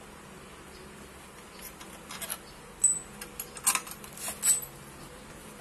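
Light metal clinks and taps of a T-wrench and bolts being worked on a scooter's metal magneto inner cover. A cluster of sharp clinks, some with a brief high ring, comes in the second half over a faint steady hum.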